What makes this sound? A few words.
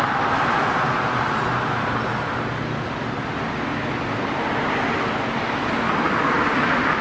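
traffic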